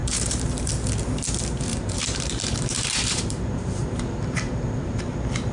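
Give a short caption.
Paper sticker sheets being handled.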